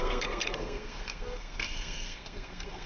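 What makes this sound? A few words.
bmx bike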